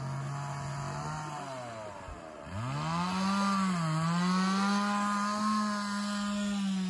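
Chainsaw running at high revs while cutting wood. Its pitch drops away about two and a half seconds in, then climbs back and holds higher and louder until it falls off at the end.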